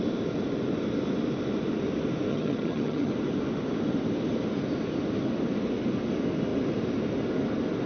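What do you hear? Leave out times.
Eurocopter EC135 (Airbus H135) helicopter running steadily on the ground, its twin turbine engines whining and its main rotor turning.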